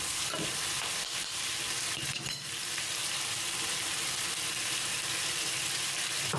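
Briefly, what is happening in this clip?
Mushrooms, pointed peppers and onions sizzling as they fry in oil in a nonstick pan, with frequent clicks and scrapes of a spoon stirring them.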